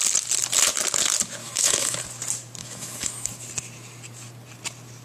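Clear plastic crinkling and crackling as fingers handle it around trading cards. It is loud and dense for about two seconds, then thins to faint, scattered clicks.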